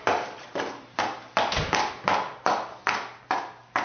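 A small screwdriver stabbed again and again into a piece of cardboard, giving sharp knocks in a steady rhythm of about two and a half a second.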